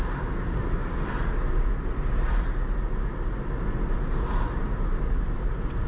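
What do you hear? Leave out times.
A car driving along a road: steady low rumble of engine and tyre noise.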